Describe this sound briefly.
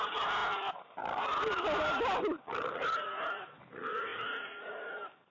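A hog squealing loudly and over and over while held by catch dogs.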